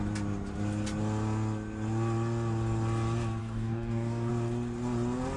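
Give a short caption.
Kia Picanto GT Cup race car's 1.0-litre turbo three-cylinder engine heard from inside the cabin at racing speed.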